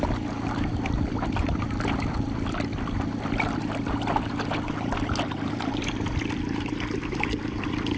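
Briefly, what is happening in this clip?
Water trickling and splashing along the hull of a moving inflatable kayak, over the steady low hum of a Rhino Cobold VX 24 outboard motor running at constant speed.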